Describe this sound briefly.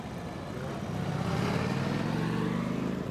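Street traffic, with a motor vehicle passing close.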